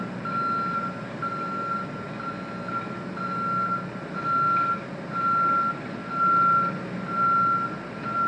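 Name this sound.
backup alarm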